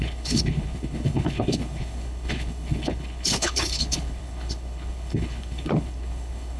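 Hands handling small plastic toys on a tabletop: irregular taps, clicks and rustling, with a sharp knock about five and a half seconds in, over a steady low hum.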